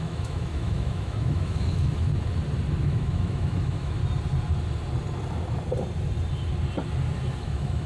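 Steady low rumble of street traffic, with a couple of faint clicks about five and a half and six and a half seconds in.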